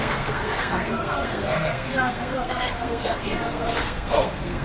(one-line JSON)
{"title": "後龍公有零售市場, 苗栗縣後龍鎮 - Walking in the market", "date": "2017-03-24 10:05:00", "description": "Walking in the market", "latitude": "24.62", "longitude": "120.79", "altitude": "16", "timezone": "Asia/Taipei"}